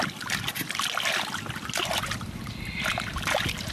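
Shallow muddy water splashing and sloshing in irregular bursts as hands grab a fish in it.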